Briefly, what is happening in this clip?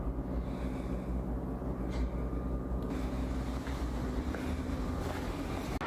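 Subway train running.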